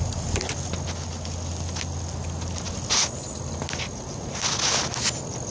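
Rustling and footsteps in grass with scattered sharp clicks and scrapes, the loudest about three seconds in and a cluster near five seconds, over a steady low hum and a faint high whine.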